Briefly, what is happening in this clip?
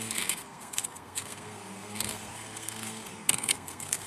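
Blue painter's masking tape being peeled off a car's front bumper and grille by hand and crumpled: irregular sharp crackles and rips. A low steady hum runs underneath through about the first two-thirds.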